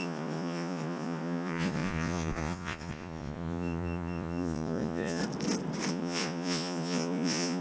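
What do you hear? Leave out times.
Handheld metal-detecting pinpointer beeping in rapid runs of short, high pulses as its probe nears a buried target, over a gloved hand scraping through wet sand and pebbles.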